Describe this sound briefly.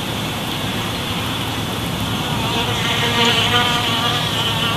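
A flying insect buzzing.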